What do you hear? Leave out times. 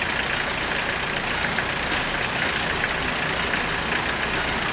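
Level-crossing warning bells ringing steadily over idling vehicle engines.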